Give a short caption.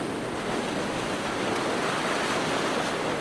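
Ocean surf breaking and washing ashore.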